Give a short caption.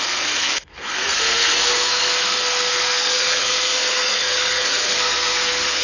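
Corded electric drill boring holes into a ceiling for wall plugs, its motor running with a steady whine.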